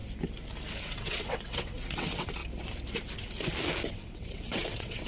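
Plastic shopping bags crinkling and rustling as they are carried and set down, with footsteps on a gravelly dirt path. There are two louder crackles about three and four seconds in.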